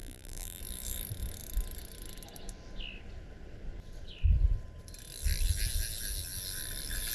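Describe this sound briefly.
Large carp spinning reel ratcheting in long stretches while a hooked carp is played, the fish still running against the drag. A few low bumps of handling come through between the stretches.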